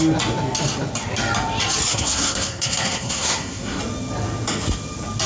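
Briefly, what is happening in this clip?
Metal spatulas clacking and scraping on a steel flat-top griddle as fried rice and vegetables are stirred and chopped, in quick irregular strokes over the sizzle of food frying.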